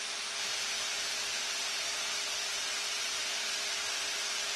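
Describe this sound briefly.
A few sharp metal clinks as steel tubing is handled.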